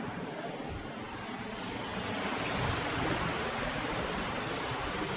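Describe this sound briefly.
Rushing water of shallow river rapids around an inflatable kayak, a steady noisy rush.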